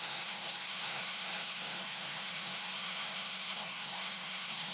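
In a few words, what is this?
power tool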